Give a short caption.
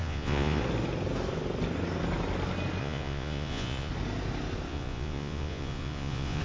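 Street traffic: motor vehicles, motorcycles among them, passing close by over a steady rumble of road noise, the engines swelling and fading several times.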